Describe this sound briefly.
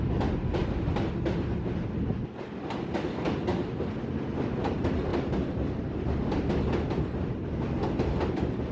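Rattling and clacking of R160 subway cars running past close by along an elevated platform, their wheels beating over rail joints.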